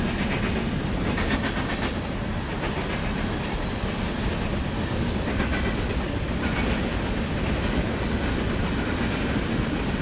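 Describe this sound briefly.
Freight train of covered grain hopper cars rolling past close by: a steady rumble of steel wheels on rail with a clickety-clack of wheels passing over the rail joints.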